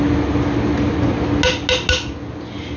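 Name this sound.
bowl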